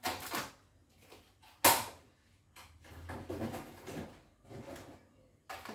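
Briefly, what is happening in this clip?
Groceries being put away in an open refrigerator: plastic-wrapped packs and containers knocking and rustling against the shelves.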